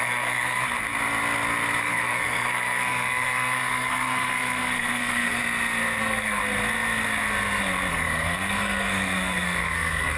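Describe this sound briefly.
BMW R1200S's flat-twin engine pulling hard at track speed, its pitch falling and rising several times as the revs change.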